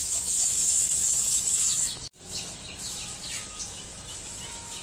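Outdoor ambience: a steady high-pitched insect buzz for the first two seconds, cut off suddenly, followed by fainter background with scattered bird chirps.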